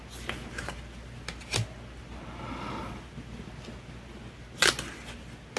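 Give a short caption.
Lenormand cards being taken one at a time off the top of a deck and set aside: soft slides and light clicks of card stock.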